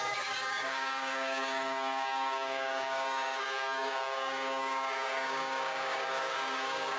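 Truck air horns sounding long and loud as trucks drive past one after another, several horn tones overlapping. The chord changes about half a second in, and a lower tone joins about five seconds in.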